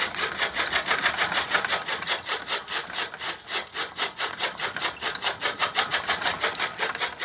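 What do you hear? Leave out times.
Bull-driven chaff cutter chopping fodder: a fast, even rhythm of rasping cutting strokes that runs on steadily.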